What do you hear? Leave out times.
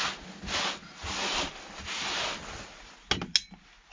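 Gloved hands handling scrap parts on a wooden workbench.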